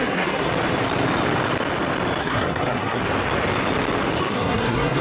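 Steady wind rush and road noise from riding a motorcycle through traffic.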